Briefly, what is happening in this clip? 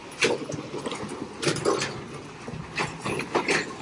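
Loaded Tata Signa 4923 tipper trailer truck rolling slowly through potholes and puddles on a muddy dirt road: diesel engine running under irregular knocks and rattles from the body and trailer.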